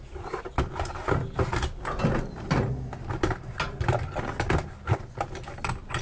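Rummaging through the drawers of a metal tool chest: loose sockets and hand tools clattering and clinking at an irregular pace, with drawers sliding open and shut.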